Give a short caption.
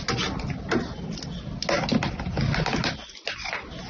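Irregular light clicks and taps of kitchen tongs, plastic tub and salmon steaks against a Philips air fryer's basket as the fish is laid in it.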